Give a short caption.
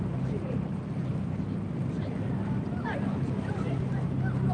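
Low, steady engine drone of a boat on the harbour water, with faint voices in the background.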